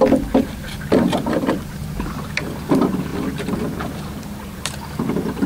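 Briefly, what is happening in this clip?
Wooden boat being poled through still water: irregular soft splashes and knocks from the pole and the water against the wooden hull.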